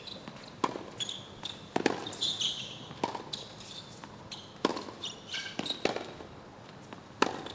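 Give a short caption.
Tennis rally on a hard court: a serve.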